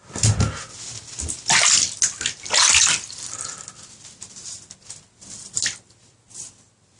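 Shallow bath water splashing and sloshing around a bosc monitor lizard being bathed by hand in a bathtub. It comes in several short bursts, loudest about one and a half and two and a half seconds in.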